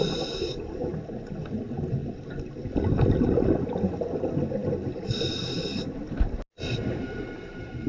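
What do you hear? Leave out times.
Diver breathing underwater through a regulator.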